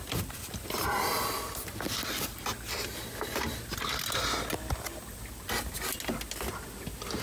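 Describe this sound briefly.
Hands working in the plastic lower dash panel, fitting a replacement flasher relay and its harness connector: scattered scraping, rustling and small clicks.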